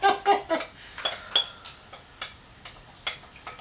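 A man laughs briefly, ha-ha-ha, then a spoon clicks and taps irregularly against a bowl as mashed potato is scooped out onto a fish pie.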